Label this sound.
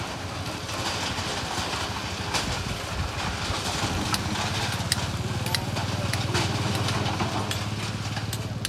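excavator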